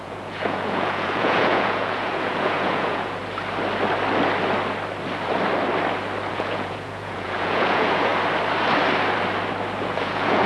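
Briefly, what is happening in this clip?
Sea waves washing in and breaking.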